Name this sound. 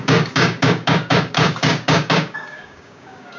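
knocking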